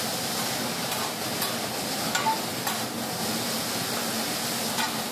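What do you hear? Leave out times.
Noodles and vegetables sizzling on a steaming teppanyaki steel griddle, with metal spatulas scraping and clicking on the steel as the food is stirred and tossed.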